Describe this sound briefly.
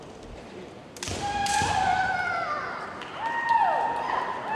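A sharp smack as a kendo attack lands.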